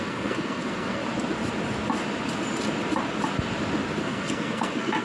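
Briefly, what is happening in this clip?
Pancakes frying in oil in two frying pans, a steady sizzle, with scattered light clicks and taps of a metal ladle and utensils against the pans.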